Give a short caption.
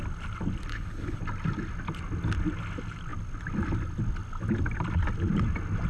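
Choppy water slapping and splashing irregularly against the hull of a sea kayak under way, with wind rumbling on the bow-mounted camera's microphone.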